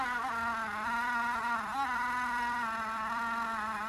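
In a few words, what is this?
rotary tool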